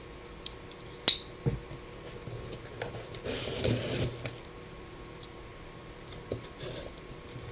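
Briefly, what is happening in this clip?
Handling noises from objects being moved about.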